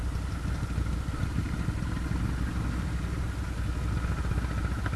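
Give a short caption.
Dirt bike engine idling: a steady, rapid low pulsing with no revving.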